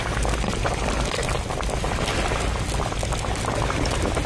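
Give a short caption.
Fish soup boiling hard in a wide metal pan.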